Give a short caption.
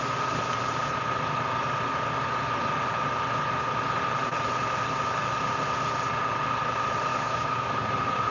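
Airbrush hissing in several separate bursts as paint is sprayed, over a steady motor hum with a constant whine.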